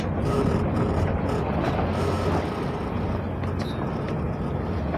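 Steady rush of wind and water aboard a sailboat under way, with a few light knocks and short squeaks from gear being handled, including a sharp click under half a second in.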